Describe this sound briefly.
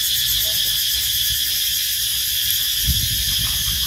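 Steady, high-pitched drone of an insect chorus.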